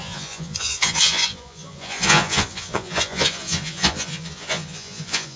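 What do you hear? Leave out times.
Hands working a plastic security-camera mount and its cable loose from a soffit: light plastic clicks and clatters, several sharp ones.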